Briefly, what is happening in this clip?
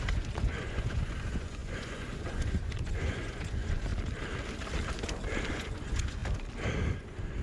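Wind rushing over an action camera's microphone with the rattle and knocks of a mountain bike descending a rough trail at race speed: tyres on dirt and the bike clattering over roots and rocks.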